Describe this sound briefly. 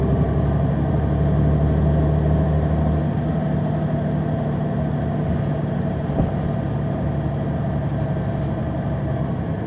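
Caterpillar C9 ACERT diesel engine of a 2003 Neoplan AN459 articulated bus running steadily.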